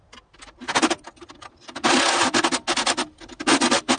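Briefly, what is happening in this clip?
Steel wire cable pulled by hand through the sawmill's mast and pulley, with light metallic clicks and ticks and loud rasping strokes.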